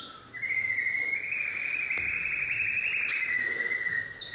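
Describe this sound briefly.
Domestic canary singing: a string of short whistled notes.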